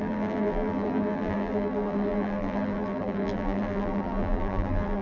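Heybike Ranger e-bike's rear hub motor whining steadily under pedal-assist load while climbing a steady incline at about 12 mph, with wind rumbling on the microphone.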